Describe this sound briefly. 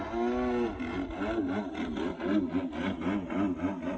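Model aerobatic plane's engine and propeller.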